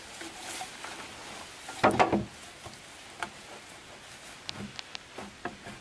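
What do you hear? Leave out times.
Hollow bamboo poles knocking together as one is laid onto a stack of others.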